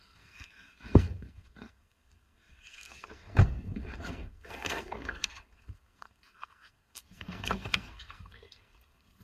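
A few dull knocks with stretches of scuffing and rustling against the wooden crates and boards of a rabbit pen: one knock a little over half a second in, then longer scuffs in the middle and near the end.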